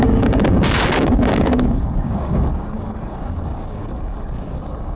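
Car collision on a snowy road heard from a dashcam: a sudden burst of knocks and crunching about a second in, as snow is thrown over the windshield. Then a quieter, muffled low rumble.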